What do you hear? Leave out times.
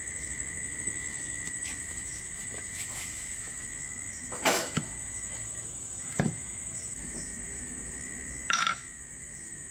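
Crickets chirring steadily at two high pitches.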